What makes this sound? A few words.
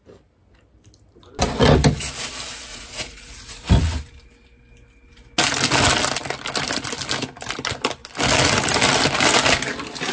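knife chopping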